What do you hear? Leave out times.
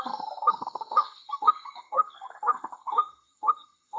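White-breasted waterhen calling.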